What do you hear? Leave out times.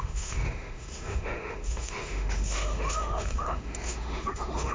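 Hens clucking faintly in the background, short wavering calls on and off, with a few soft knocks from handling.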